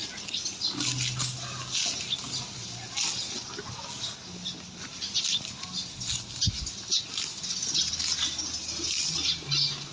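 Zebu cow grazing, tearing short grass with quick irregular crunching rips, several a second.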